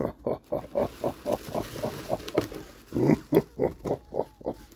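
Rapid rhythmic vocal sounds, about five pulses a second, in two runs, the second louder, with a faint rustle of packaging as a new carburettor is lifted from its box.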